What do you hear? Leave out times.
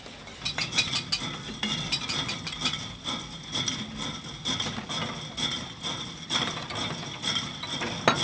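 Electric blender running with ice in the jar: a steady high whine with rattling and clicking, crushing ice for a frozen Coca-Cola slush.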